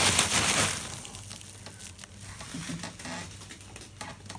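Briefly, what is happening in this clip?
Foam packing peanuts and bubble wrap being scooped out of a cardboard box by hand: rustling, squeaking and crinkling.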